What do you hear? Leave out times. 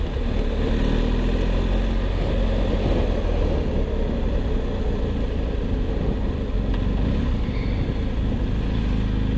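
BMW R 1250 GS Adventure's boxer-twin engine running on the road, its pitch rising and falling several times with the throttle.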